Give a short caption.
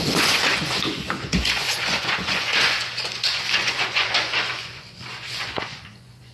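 Cats play-fighting on loose sheets of white packing material: scrabbling and rustling with scattered clicks.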